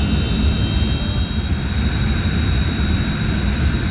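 Jet trainer's turbofan engines running with a steady high-pitched whine over a low rumble.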